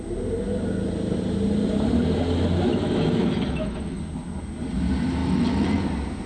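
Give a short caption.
Ford F-150 pickup's engine revving up and down again and again as the truck drifts on snow over ice, its pitch rising and falling in long swells.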